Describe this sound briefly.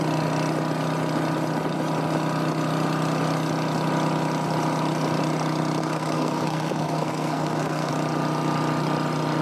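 Two V-twin cruiser motorcycles running side by side at a steady cruising speed, their engines holding one even pitch with no revving.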